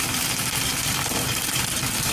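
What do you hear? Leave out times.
Gyoza sizzling in an uncovered frying pan.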